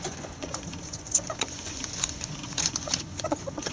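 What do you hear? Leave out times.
Pet ferrets scrabbling about a wire cage and carpet: irregular light clicks, taps and scuffles of claws and bodies against the wire and plastic.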